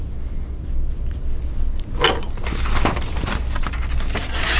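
A kiridashi knife blade slicing through a sheet of paper: a dry rustling hiss that builds over the last couple of seconds, slicing right through as a sharp edge should. A single sharp tap comes a little over two seconds in.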